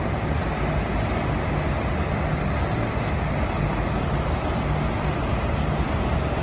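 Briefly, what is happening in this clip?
Diesel rail engines idling, a steady low hum that holds one level throughout.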